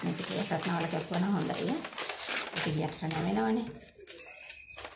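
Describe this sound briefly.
Sheets of paper rustling and crinkling as they are handled.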